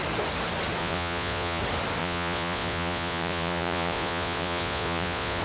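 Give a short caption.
Steady rain falling.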